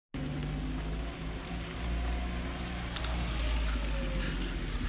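A car's engine and road noise heard inside the cabin: a steady low hum that begins after a brief silence. Near the end comes a short, louder whoosh, an edit transition effect.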